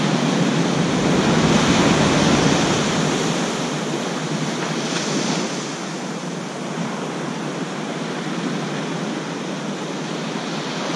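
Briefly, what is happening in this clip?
Ocean surf breaking and washing up a sandy beach: a steady rush of water that swells and fades, loudest in about three surges.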